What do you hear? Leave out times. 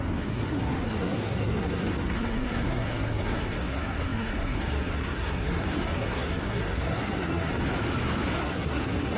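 Freight train of tank wagons and covered steel wagons rolling past behind a DB class 185 electric locomotive. Its wheels rumble steadily, with a clickety-clack over the rail joints and points.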